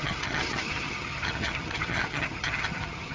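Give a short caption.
A bicycle riding fast along a city road, heard muffled through an action camera's waterproof housing: constant irregular rattling and clicking from road vibration over a steady rush of wind and traffic.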